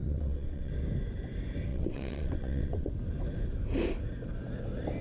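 Wind buffeting the microphone: a steady low rumble, with two brief hissing swells about two and four seconds in.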